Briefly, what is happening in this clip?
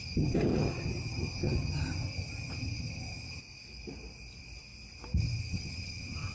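Crickets chirping in a steady, unbroken high trill. Two short thumps break in.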